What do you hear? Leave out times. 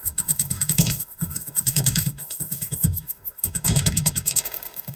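Small wire whisk beating crepe batter in a stainless steel bowl, its wires ticking rapidly against the metal in three long bursts with short pauses between.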